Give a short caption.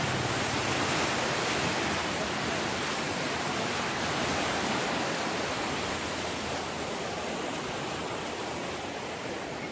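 Water rushing and churning through the gates of a concrete weir into the pool below, a steady rush with no let-up.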